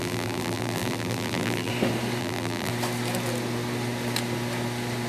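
Steady machine hum in the room, with a few light clicks and rustles as pizza is picked from its paper-lined cardboard box.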